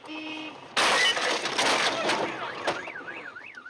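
A car horn honks briefly, then a sudden loud burst of noise lasts about two seconds. About three seconds in, a car alarm starts warbling up and down, two to three times a second.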